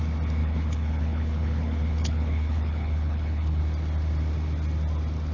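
A steady low engine drone that holds unchanged throughout, with a couple of faint clicks.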